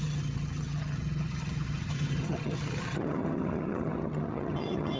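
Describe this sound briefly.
Motorcycle engine running steadily.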